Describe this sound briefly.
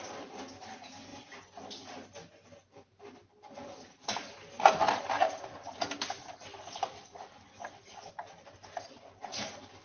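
Engine coolant dribbling out of the opened thermostat housing into a catch container, under irregular small clicks, taps and rustles of hands working in the engine bay.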